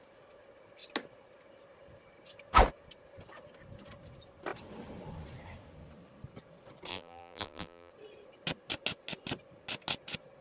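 Steel vise parts clinking and knocking against a steel work surface as they are set in place, with one loud knock about two and a half seconds in. Near the end comes a quick, irregular run of sharp crackles from a stick welder tacking the parts together.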